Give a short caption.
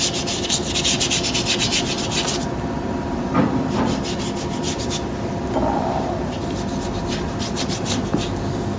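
A paintbrush scrubbing watercolor paint back and forth, making faint, rapid, scratchy rubbing strokes.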